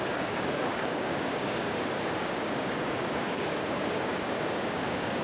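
Steady, even rushing outdoor ambience with no distinct events.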